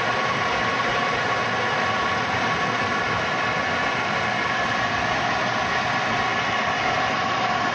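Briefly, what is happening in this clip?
A 1991 Chevy Corsica's engine idling steadily, heard close up from the open engine bay.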